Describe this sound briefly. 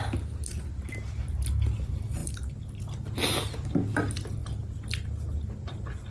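A person chewing steamed chicken momos: many short mouth clicks and smacks over a steady low hum.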